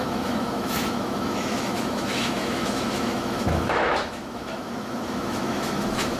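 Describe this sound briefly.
Chopped onion, celery and carrot sizzling in hot oil in a pot as they are scraped in to sauté, with a few sharp knocks of a wooden cutting board against the pot.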